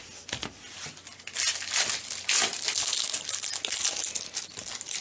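Gloved hands handling and flipping Prizm football cards: soft, irregular crinkling and rustling of the cards and their foil pack wrapper, busier in the second half.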